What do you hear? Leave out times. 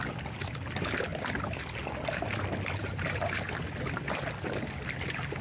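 Irregular small splashes and lapping of lake water around a boat, over a steady low hum.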